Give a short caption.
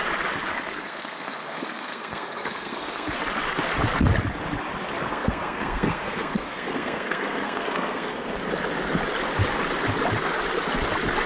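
Small creek running over rocks, a steady rushing hiss, with a few short thumps scattered through it.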